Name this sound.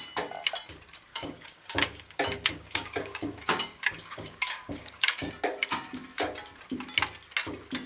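clicks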